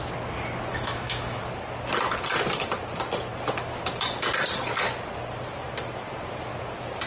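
Quick runs of light crackles and small snaps from Pringles crisps being handled and laid on a face: a few clicks, a dense cluster a couple of seconds in, another cluster around the fifth second, then one faint click near the end.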